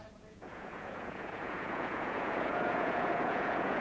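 Audience applauding on an old newsreel soundtrack, swelling in over the first second and then holding steady.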